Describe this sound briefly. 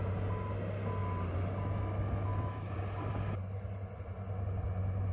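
Heavy diesel engine of earthmoving equipment (bulldozer or dump truck) running steadily with a deep drone.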